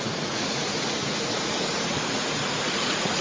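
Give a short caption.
Steady rush of water as an elephant sprays water over its back with its trunk and splashes in a pool.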